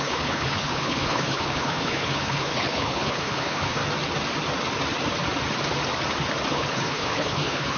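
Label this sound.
stream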